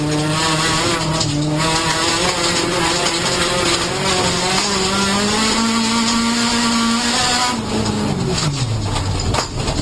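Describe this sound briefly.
1600 cc-class rallycross car's engine at racing pace, heard from inside the stripped, caged cabin: revs climb through each gear and drop at the shifts.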